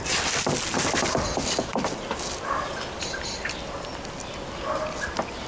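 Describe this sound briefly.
Hands kneading raw ground meat on a wooden cutting board.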